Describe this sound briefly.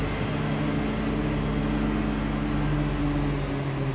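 Stadler diesel railcar moving slowly alongside the platform, its engines giving a steady hum that shifts a little in pitch and slowly fades.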